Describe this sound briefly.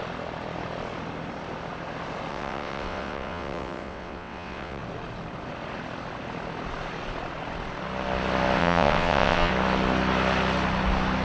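Piper PA-28RT-201T Turbo Arrow IV's turbocharged six-cylinder engine and propeller running at low power on the ground.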